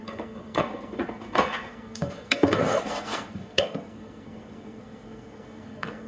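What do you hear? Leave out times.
Metal cutlery clinking and knocking against a roasting pan and dishes as roast chicken is carved and served.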